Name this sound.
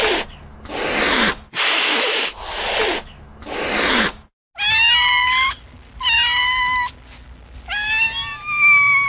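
cat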